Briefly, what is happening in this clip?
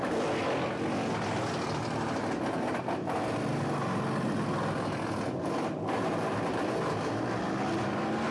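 Big Bear BBC72 wood chipper's gas engine running at full throttle.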